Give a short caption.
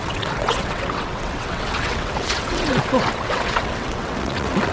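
Kayak paddle strokes splashing and water sloshing against the hull of a Stellar S18 G2 sea kayak under way, in irregular splashes, with some wind on the microphone.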